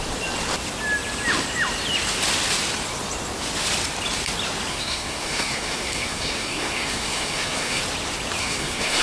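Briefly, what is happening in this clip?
Outdoor bush ambience: short, thin, high bird calls here and there over a steady high hiss.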